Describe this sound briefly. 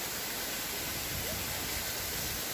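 Steady rush of a waterfall cascading over rock.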